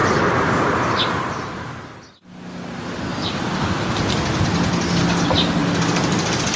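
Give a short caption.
Outdoor ambience with a small bird chirping over and over in short, quick notes over a steady background hiss.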